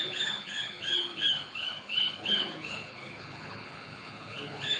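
A rapid series of short, clear, high animal calls, about three a second, each note a little lower than the one before. The calls stop a little under three seconds in and start again near the end.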